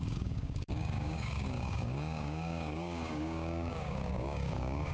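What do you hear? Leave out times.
Classic trial motorcycle engines running and being blipped as riders climb steep dirt sections.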